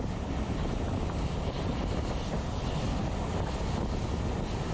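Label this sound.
wind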